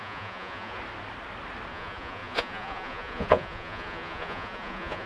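Steady background hiss with a few light clicks and knocks about halfway through, as small objects are handled at the camp table.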